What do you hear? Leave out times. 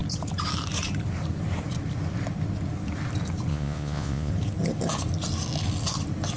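A Boston terrier and a boxer chewing on chew toys: irregular clicks, crunches and squeaks of teeth working the toys, over a steady low hum.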